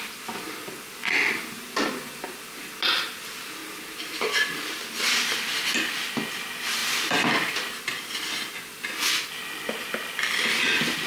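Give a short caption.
Wooden crosspieces and poles handled and knocked together, with a knife tip scratching the wood; irregular clicks and scrapes with a few sharp knocks.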